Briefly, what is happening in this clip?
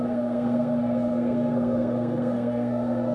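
Electric potter's wheel motor humming steadily, the wheelhead spinning at an even speed.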